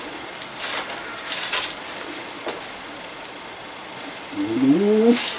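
Small clinks, scrapes and rag rubbing from hand work on a bicycle's bottom bracket bearing cup, with a sharp click about three seconds in. Near the end comes a short call that rises in pitch, the loudest sound.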